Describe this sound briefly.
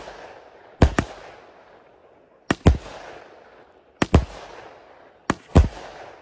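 A 19-shot Predator firework cake being set off.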